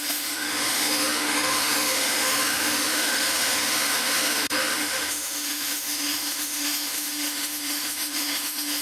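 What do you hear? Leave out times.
Homemade mini belt sander driven by a repurposed 1/2 hp, 3800 rpm water pump motor, grinding a small steel workpiece against its 20 mm sanding belt.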